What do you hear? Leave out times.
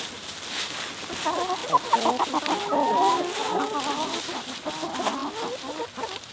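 A flock of backyard chickens clucking and cackling in bursts, with a few sharp knocks now and then.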